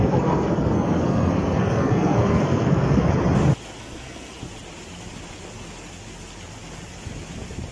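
Muddy floodwater rushing in a fast torrent, a loud steady rush of water that cuts off suddenly about three and a half seconds in. A much quieter steady noise follows.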